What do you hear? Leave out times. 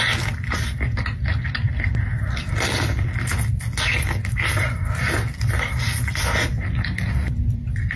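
Close-miked mukbang eating.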